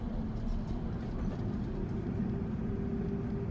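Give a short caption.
Airbus A380 cabin noise on the ground before take-off.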